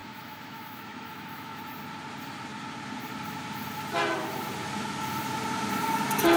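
Canadian Pacific freight train's lead diesel locomotives approaching, their engine sound growing steadily louder. The air horn gives a short blast about four seconds in, then sounds again, longer and louder, near the end.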